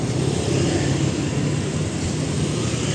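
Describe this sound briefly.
Engine running steadily, a low rumble under street noise.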